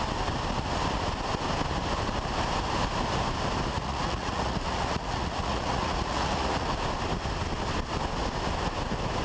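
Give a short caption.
Steady rush of wind and road noise on a helmet-mounted camera's microphone while riding a Honda Varadero motorcycle at a constant cruising speed, with the engine's drone underneath.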